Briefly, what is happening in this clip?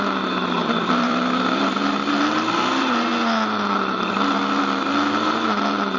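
A small sports car's engine revving up and down again and again as it weaves through a cone slalom.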